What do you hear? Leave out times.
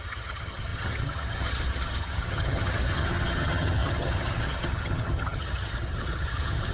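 Sea kayak under paddle on choppy water: paddle blades splashing and water washing along the hull, with wind buffeting the deck-mounted camera's microphone as a steady low rumble.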